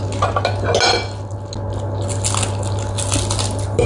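Metal forks scraping and clinking against ceramic plates as noodles are twirled, with a sharp clink about a second in and another near the end, over a steady low hum.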